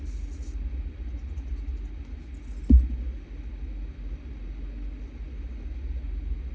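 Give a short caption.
Paper handling on a cutting mat: hands pressing a small number piece onto a paper tag and shifting paper pieces, with faint scattered taps over a steady low rumble.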